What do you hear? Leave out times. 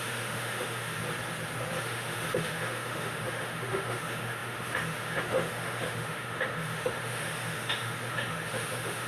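Onions, bell peppers and garlic sizzling in a pan while being stirred, the utensil knocking against the pan now and then.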